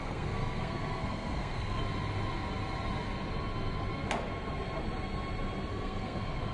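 Steady machinery noise of a car factory hall, with a thin high whine over it and one sharp click about four seconds in.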